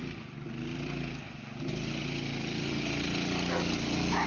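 Yerf-Dog go-kart's small engine running hard as the kart drives up, growing louder as it approaches.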